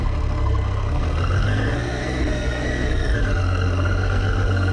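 Triumph Street Triple 675R's inline-three engine on its stock exhaust, revved up from idle about a second in and then held steady at about 2000 RPM, easing back slightly after about three seconds.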